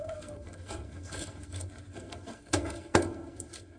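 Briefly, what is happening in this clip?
Gloved hands handling a plastic bag and a tool at a furnace's gas valve and igniter wiring: rustling and handling noise with scattered sharp clicks.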